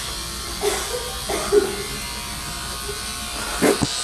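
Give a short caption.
Electric pet grooming clippers buzzing steadily as they run through a sheepdog's coat.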